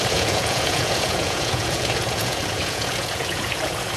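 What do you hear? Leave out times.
Potato chunks frying in plenty of hot oil in a pan.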